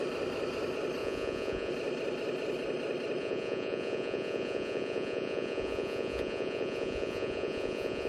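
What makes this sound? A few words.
RC excavator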